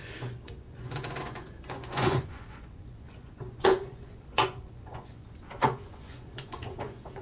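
Heavy-duty steel guillotine paper cutter worked by hand as its blade cuts through a stack of notepad paper. Scraping and rustling come first, then several sharp knocks from the lever and blade mechanism in the second half.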